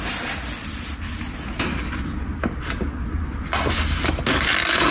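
Freshly sharpened kitchen knife slicing through a sheet of paper: quiet at first with faint ticks, then a click and a short papery rasp near the end as the blade cuts through.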